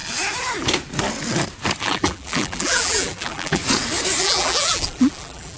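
A zipper pulled in a run of short, jerky tugs, each a quick scraping sweep in pitch, with a sharp knock just before the end.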